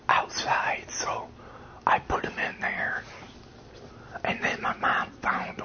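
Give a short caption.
A man whispering a story into a close lapel microphone, in four short phrases with pauses between.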